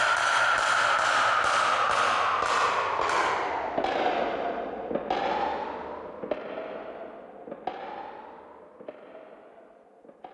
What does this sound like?
Creative Tempo Clock
clock, clockwork, creative, experimental, metronome, tempo, tick, tock